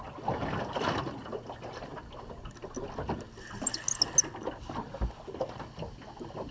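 Choppy water slapping against the hull of a small aluminium boat, with irregular knocks and rattles from handling gear in the boat and one heavier low thump about four and a half seconds in.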